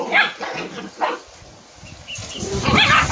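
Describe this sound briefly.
A litter of puppies yipping and barking as they wrestle and tug at a cloth.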